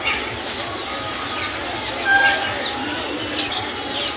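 Small birds chirping in the background: short, quick downward chirps scattered throughout, with one brief clear whistled note about two seconds in.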